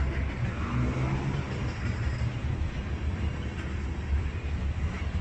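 Freight train of railroad tank cars rolling past at close range: a steady rumble of wheels on the rails.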